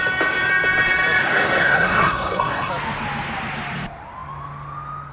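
A police siren wailing: its pitch rises, holds, sinks slowly, then rises again near the end as the sound fades away.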